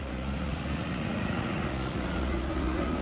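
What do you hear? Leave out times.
Double-decker diesel bus pulling away and driving past close by.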